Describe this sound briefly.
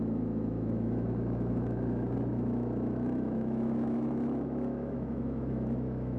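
BMW R1200GS flat-twin boxer engine running under way, its pitch rising and falling as the rider accelerates and backs off the throttle.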